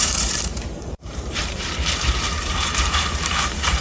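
Roasted white chana dal sizzling and bubbling as it fries in hot oil, lowered in on a wire frying spider. The sizzle is louder for about the first second, then carries on as a quieter steady sizzle with small crackles.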